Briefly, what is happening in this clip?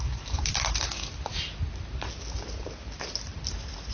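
African grey parrot cracking sunflower seed husks with its beak: faint, irregular crunching and clicking, with a few sharper, louder cracks scattered through.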